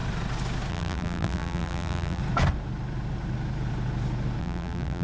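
Off-road vehicle engine running steadily at idle, heard from inside the cab, with one sharp thump about halfway through.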